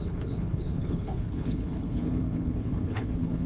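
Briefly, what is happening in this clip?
A steady low hum throughout.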